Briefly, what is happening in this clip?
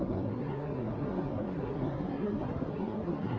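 Steady road and engine noise inside a moving vehicle's cabin at highway speed, with a low even drone.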